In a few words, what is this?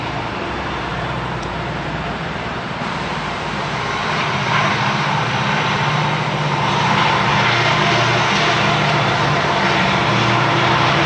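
locomotive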